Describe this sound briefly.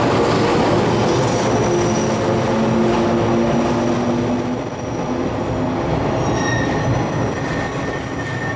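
JR 415 series resistor-controlled electric train pulling away from a station: its traction motors whine, rising in pitch as it accelerates, over the rumble of wheels on rail.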